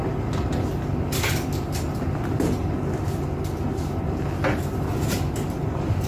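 A few short knocks and clicks from a handbag being handled, the sharpest about two and a half seconds in, over a steady low hum.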